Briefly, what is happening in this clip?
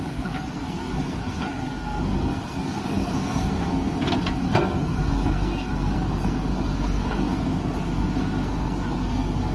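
JCB backhoe loader's diesel engine running steadily under hydraulic load as the backhoe digs soil and swings it into a tipper truck, with a few short metallic clanks from the bucket and arm.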